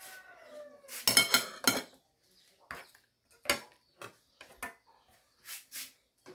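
Dishes and cutlery clinking on a breakfast table: a quick cluster of loud, ringing clinks about a second in, then a scattering of lighter single knocks and taps.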